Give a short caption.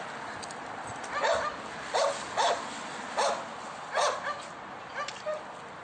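An animal giving short, sharp bark-like calls, about two dozen at irregular intervals, some in quick pairs.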